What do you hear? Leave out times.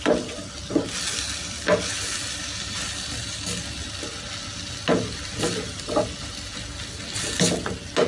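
Wooden spatula scraping and knocking irregularly against a stainless steel frying pan as green beans and carrots are stir-fried, over a steady sizzle.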